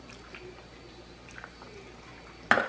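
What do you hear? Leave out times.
Metal fork tapping and scraping against a plate while eating.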